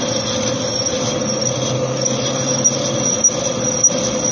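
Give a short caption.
Metal lathe running with a motorcycle magneto flywheel rotor spinning in the chuck, a steady hum.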